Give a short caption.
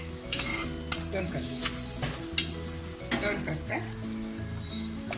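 Egg omelette sizzling in oil on an iron tawa.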